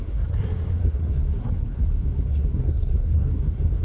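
Steady low rumble of a car heard from inside its cabin as it pulls in at low speed.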